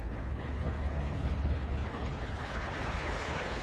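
Steady outdoor city background: distant traffic noise with wind rumbling on the phone's microphone, the traffic swelling about three seconds in.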